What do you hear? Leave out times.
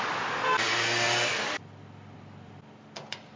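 Vehicle noise.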